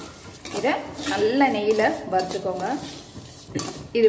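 A perforated steel ladle stirring and scraping vermicelli roasting in an aluminium kadai, with sharp clinks of metal on metal near the start and near the end.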